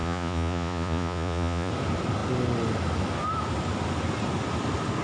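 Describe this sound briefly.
Steady roar of a waterfall and white water rushing over boulders in the stream below it.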